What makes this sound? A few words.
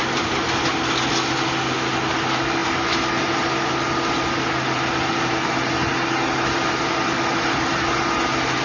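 baler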